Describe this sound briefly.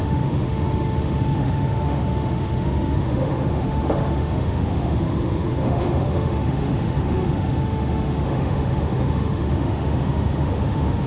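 Heavy machinery engines running steadily.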